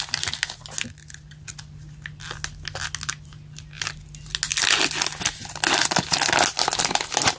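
Foil Pokémon booster pack wrapper crinkling and tearing as it is opened by hand, with a few loud crackles at first, then scattered small crinkles, then a dense run of crackling and tearing from about halfway in that lasts some three seconds.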